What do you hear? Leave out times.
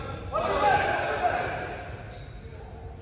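Basketball bouncing on a hardwood gym floor during play, with players' voices calling out now and then, all echoing in a large hall.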